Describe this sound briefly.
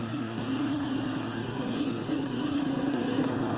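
Kubota B2650 compact tractor's three-cylinder diesel engine running steadily.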